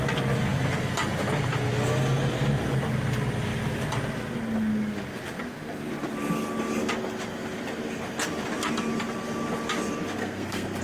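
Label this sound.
boat engine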